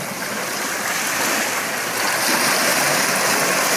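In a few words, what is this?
sea waves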